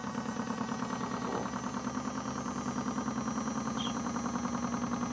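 Modified Miele W1 toy washing machine running its small electric motor, the drum turning with rinse water inside. A steady hum with a fast, even rattling pulse that grows slowly louder.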